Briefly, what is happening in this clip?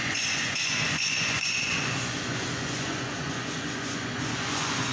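Handheld electric heat gun running steadily.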